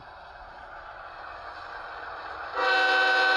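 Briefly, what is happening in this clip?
Sound from the Tsunami2 DCC sound decoder in an HO-scale Athearn GE ES44AC Union Pacific diesel locomotive model. The diesel engine sound runs and slowly grows louder.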